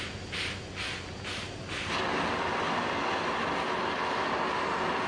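Steam locomotive hissing in rhythmic puffs, about two a second. About two seconds in, a sudden loud, steady rush of steam starts and keeps going as the engine vents a big cloud of steam low at its side.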